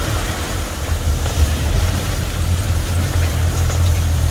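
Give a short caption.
Twin outboard motors running steadily under way, a low hum, mixed with wind buffeting and water rushing past the hull in rough seas.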